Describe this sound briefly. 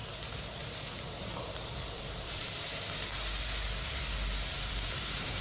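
Potato chunks, chilli, scallion, ginger and garlic stir-frying in hot oil in a wok: a steady sizzle and hiss, the wok on a very hot flame.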